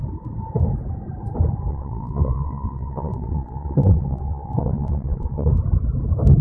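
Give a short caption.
Cabin noise of an N700 series Shinkansen bullet train running: a loud, dense low rumble with irregular knocks and a whine around 1 kHz that wavers up and down in pitch.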